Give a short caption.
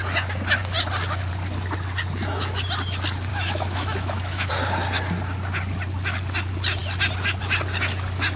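A flock of Canada geese honking, many short calls overlapping in quick succession, over a steady low hum.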